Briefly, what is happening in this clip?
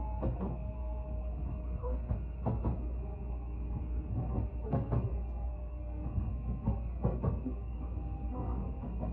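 Odakyu Romancecar electric express train running on the line.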